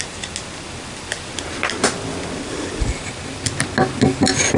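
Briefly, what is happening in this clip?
Small screwdriver driving screws into a Betamax video head drum assembly.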